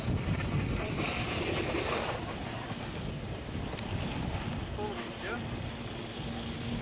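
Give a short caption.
Wind buffeting the microphone on a moving chairlift, over a low steady rumble from the lift.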